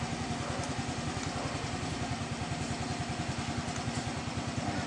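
Yamaha Mio Gravis scooter's single-cylinder four-stroke engine idling steadily, with a fast, even putter.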